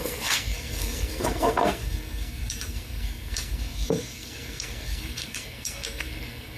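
Light metallic clicks and taps from a motorcycle brake caliper and its loosened brake line fitting being handled while the old brake fluid drains, with a cluster of clicks about one and a half seconds in and a duller knock about three and a half seconds in.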